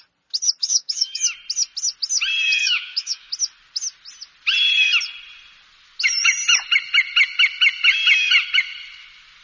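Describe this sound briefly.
Hawk calls.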